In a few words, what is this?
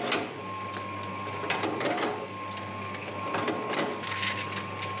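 dough mixer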